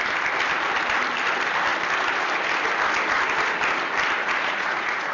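Audience applauding steadily, many hands clapping together, right after a talk ends.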